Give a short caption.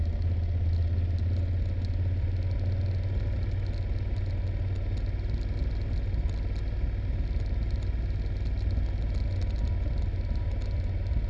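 Yamaha Super Ténéré's parallel-twin engine running at low revs as the motorcycle rolls slowly down a rough gravel track, a steady low rumble with small rattles and ticks from the bike over the stones.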